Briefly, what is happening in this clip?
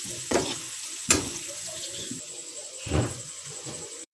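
A spatula scrapes and knocks against a metal pan in irregular strokes, stirring egg and onion-tomato masala over a steady sizzle of frying.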